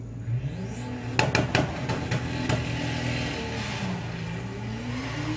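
Two drag-racing Volkswagens, a Golf and a current-shape Beetle, launching off the start line and accelerating hard down the strip. The engine note rises from about half a second in and falls back briefly twice at the gear changes, with a few sharp cracks just after the launch.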